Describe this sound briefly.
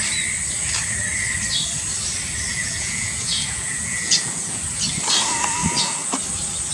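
Outdoor ambience: a steady high insect buzz with scattered short bird chirps over a low rumble.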